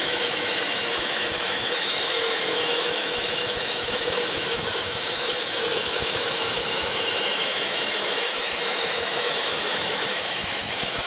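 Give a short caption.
DSHitech R7 Edge electric edge grinder running steadily, its grinding head abrading epoxy coating off the concrete floor along a wall edge: a constant loud grinding noise with a faint steady whine.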